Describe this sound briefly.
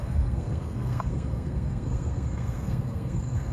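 Outdoor background noise: a steady low rumble.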